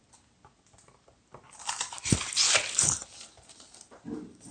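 Plastic-sleeved Blu-ray packaging being handled, crinkling and rustling, with a soft knock a little over two seconds in; the rustling is loudest around the middle and fades out.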